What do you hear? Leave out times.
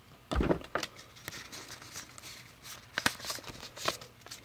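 Trading cards and a foil booster-pack wrapper being handled: a few soft rustles and taps as the cards are slid out of the opened wrapper and fanned.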